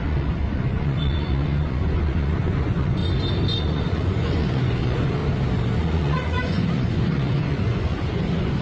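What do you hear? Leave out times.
Steady city road traffic with engines running close by, and a few brief high-pitched toots.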